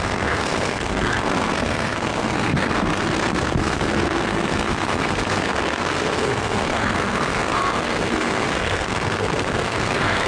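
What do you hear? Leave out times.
Steady rain falling on wet pavement, a dense, even hiss of drops.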